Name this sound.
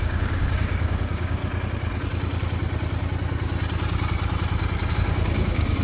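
motorcycle engine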